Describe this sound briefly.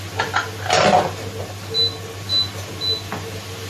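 A spatula knocking and scraping against a frying pan of sliced courgettes and potatoes.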